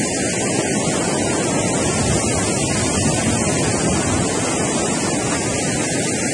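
Rushing mountain river tumbling over boulders under the bridge: a steady, loud sound of white water, with wind buffeting the microphone.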